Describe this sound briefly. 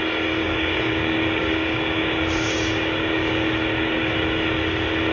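Steady mechanical hum inside a Stannah passenger lift car, with one held mid-pitched tone over an even whir.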